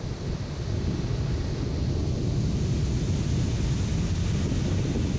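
Heavy, big-wave surf breaking and rumbling, with wind buffeting the microphone; a steady, loud, deep rush with no distinct single crash.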